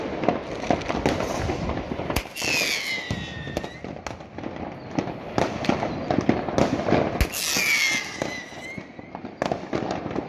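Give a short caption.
New Year's fireworks going off across a town: a dense, continuous crackle of bangs and firecracker pops.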